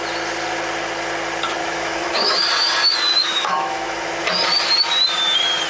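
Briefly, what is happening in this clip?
John Deere 333G compact track loader's diesel engine running steadily while it works a hydraulic tree spade into the ground.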